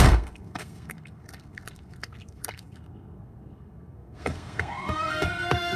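A quick falling whoosh at the start, then a stretch of near quiet with faint ticks. About four seconds in, a siren-like wail comes in, rising in pitch and then holding, over steady tones.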